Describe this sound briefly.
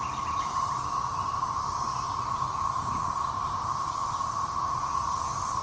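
Chorus of Brood XIX 13-year periodical cicadas (Magicicada), a steady, unbroken drone pitched near 1,100 Hz from a mass of calling males.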